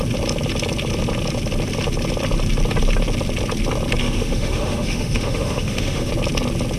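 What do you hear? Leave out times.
Underwater water noise picked up by a diving camera.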